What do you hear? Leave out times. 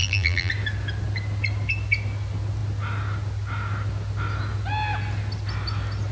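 Bald eagles calling: quick runs of high, thin, chittering whistles that fall in pitch.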